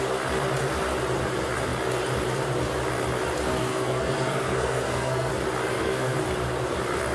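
Motorcycles circling inside a steel mesh globe of death, their engines running at a steady pitch.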